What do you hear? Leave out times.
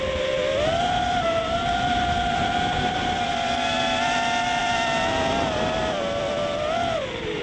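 Brushless motors and propellers of a QAV-210 FPV racing quadcopter (ZMX Fusion 2205 2300 kV motors) whining as heard from the onboard camera, with wind buffeting the microphone.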